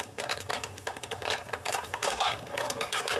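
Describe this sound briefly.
Sizzix Big Shot die-cutting machine being hand-cranked.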